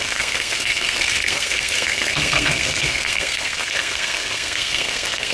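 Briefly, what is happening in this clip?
Flour-dredged chicken tenders shallow-frying in hot oil in a pan: a steady crackling sizzle full of fine pops.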